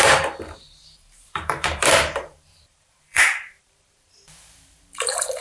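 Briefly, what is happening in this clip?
Cast metal meat grinder parts set down one at a time in a plastic tub: a series of separate clunks and clacks, one sharp click among them.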